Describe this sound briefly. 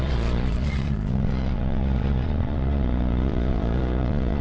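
Off-road vehicle engine revving up and down over and over.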